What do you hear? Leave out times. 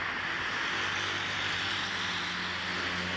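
Boeing 737-200 Advanced's Pratt & Whitney JT8D turbofans on landing approach: a loud, steady jet noise whose low tones slide down in pitch as the airliner passes.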